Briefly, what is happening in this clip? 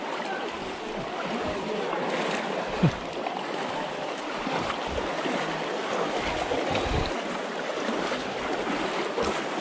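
Shallow river water rushing steadily.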